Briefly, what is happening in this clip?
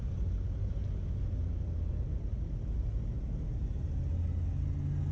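City street traffic: the low rumble of road vehicles.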